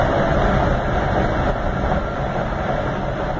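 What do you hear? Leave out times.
Scania K410 coach's rear-mounted engine running steadily with a low hum.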